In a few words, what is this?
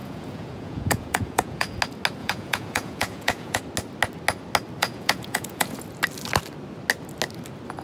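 chopping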